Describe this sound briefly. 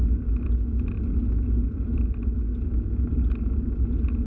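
Steady, loud low rumble of wind buffeting and road noise on an action camera mounted low on a vehicle moving along a road, with a steady low hum underneath.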